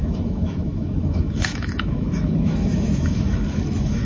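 A steady low background rumble, with one sharp click about one and a half seconds in.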